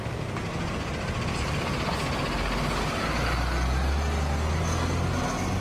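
Street traffic at a city crossing: vehicle engines idling and pulling away, with a steady low engine rumble under road noise that grows heavier about halfway through.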